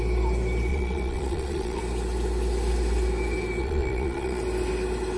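Radio-controlled tracked excavator running as it drives and turns over grass: a steady hum over a low rumble.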